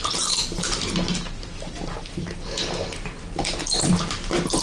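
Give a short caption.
Jelly being squeezed and sucked out of plastic syringes close to the microphone: irregular wet slurping and squelching.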